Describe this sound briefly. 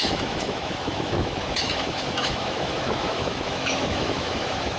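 Steel gearbox parts, a synchronizer hub, rings and a gear, clicking and clinking as they are handled and fitted together by hand, with a few sharp metallic clicks, over a steady background rumble.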